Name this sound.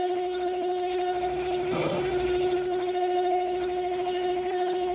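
CNC router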